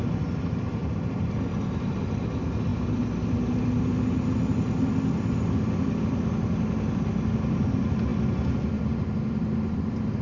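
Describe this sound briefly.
Caterpillar C13 diesel engine of a 2007 MCI D4500CL coach, heard from inside the bus, running with a steady low drone that swells and eases a few times.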